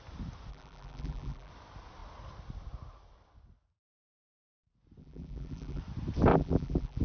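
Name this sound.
wind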